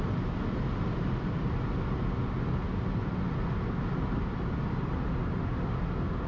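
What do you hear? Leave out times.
Inside the cabin of a tuned big-turbo SEAT Ibiza Cupra at about 230 km/h.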